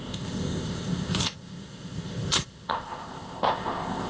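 A Ruger SR1911 .45 pistol with a Storm Lake drop-in threaded barrel fires a slow string of single shots, about one a second, each a sharp crack. The pistol cycles without feed problems.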